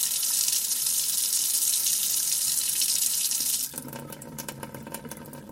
Sound effects > Objects / House appliances
Sink. water
Sink from kitchen Recorded that sound by myself with Recorder H1 Essential
Sink, Sink-Water, stream